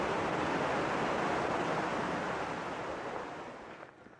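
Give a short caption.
Rushing creek water tumbling over rocks below a footbridge.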